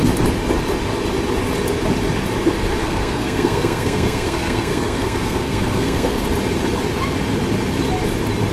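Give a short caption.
Passenger train running along the track, heard from the window of a coach: a steady rumble with clickety-clack of the wheels on the rails.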